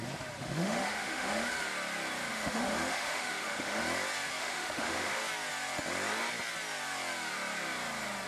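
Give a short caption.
1997 Jaguar XK8's 4.0-litre V8, heard from behind at the exhaust, being blipped over and over.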